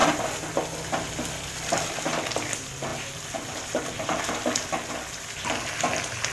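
Thick masala gravy sizzling in an aluminium kadai while a wooden spatula stirs and scrapes through it, with many small irregular ticks and a few louder strokes near the start.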